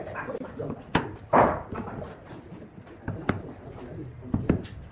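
Segmented wooden blanks knocking on a wooden tabletop as they are handled and set down: a handful of sharp wood-on-wood knocks, the loudest about a second in, with lighter taps later on.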